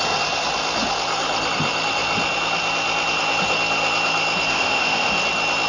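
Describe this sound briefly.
Small electric oil-suction pump running steadily with a constant high whine, pulling through a hose down the dipstick tube. It is drawing mostly air rather than oil, as leaks in the suction pipe stop it pulling a proper vacuum.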